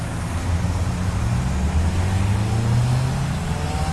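Street traffic: a nearby motor vehicle's engine running, its pitch rising slightly a little past the middle, over a steady rush of road noise.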